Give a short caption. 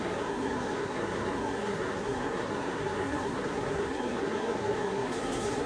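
Manual metal lathe running steadily with the spindle at about 850 rpm. Its gear train gives an even hum made of several steady tones, set up for drilling a 6 mm hole.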